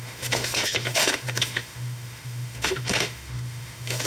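A VHS tape case being handled and turned over in the hand: scattered light clicks and rustles of the case, over a steady low hum.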